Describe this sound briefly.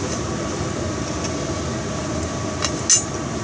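Kitchen utensils clinking sharply against pots and bowls a few times over a steady hiss.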